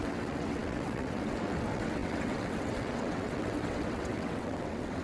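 Steady rush of water.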